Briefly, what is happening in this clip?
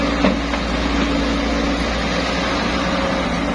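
Caterpillar E120B hydraulic excavator's diesel engine running steadily, its note shifting and dipping at times as the hydraulics take load.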